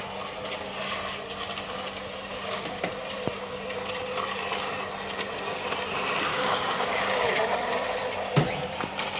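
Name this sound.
toy train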